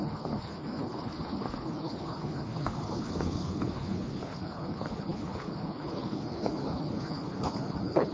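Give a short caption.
Insects trilling in grassland.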